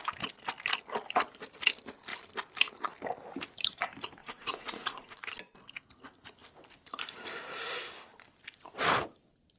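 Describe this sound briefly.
A person eating noodles into a close microphone: short slurps.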